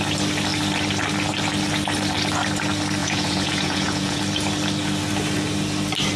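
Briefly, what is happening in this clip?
Egg-coated, meat-stuffed pastry deep-frying in hot oil in a cast-iron kadai.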